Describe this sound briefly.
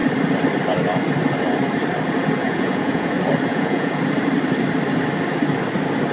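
Steady cockpit noise of a single-engine light aircraft rolling out on the runway after landing: engine and wheels on the pavement, heard from inside the cabin.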